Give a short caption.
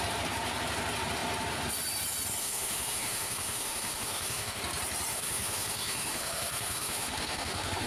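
Diesel engine driving a vertical band saw runs steadily while the blade cuts through a log slab. A high rasping hiss of the cut comes and goes several times over the engine's constant rumble.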